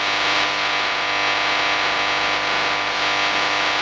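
Noodle soup boiling in a pan: a faint, steady bubbling hiss.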